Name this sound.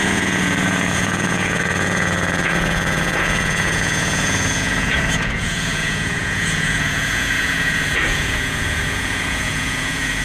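grapple truck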